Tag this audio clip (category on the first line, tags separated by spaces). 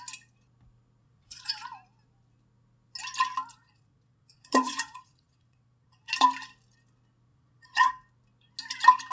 Sound effects > Objects / House appliances
container steel liquid